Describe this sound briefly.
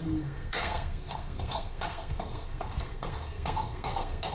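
Metal spatula scraping and knocking against a bronze kadai while stirring a thick cake batter that is nearly at its setting stage.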